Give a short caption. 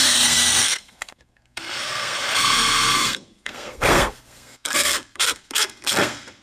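Power drill running steadily as it bores into the wood.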